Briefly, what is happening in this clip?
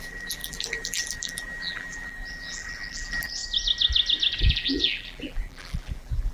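Outdoor ambience: small birds chirping in quick repeated series.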